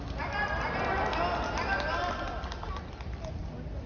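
Voices calling out loudly from about half a second in until nearly three seconds, several overlapping, over a steady low hum.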